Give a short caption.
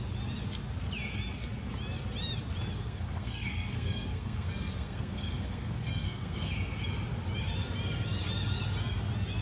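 Animal calls: runs of quick high-pitched chirps, with a few falling squeals in between, over a steady low hum.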